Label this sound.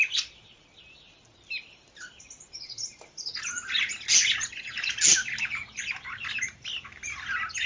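budgerigar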